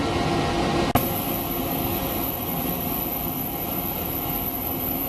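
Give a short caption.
Steady hum and hiss of ultrasonic probes and their equipment running in a water-filled tank.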